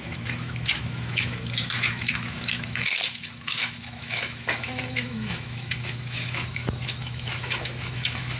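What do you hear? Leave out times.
Crisp food being bitten and crunched as several people eat by hand, with sharp clicks of plates and dishes, over a steady low hum.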